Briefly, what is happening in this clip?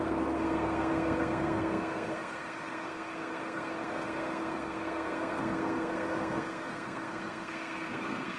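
Diesel engine of a backhoe loader running steadily with a held drone.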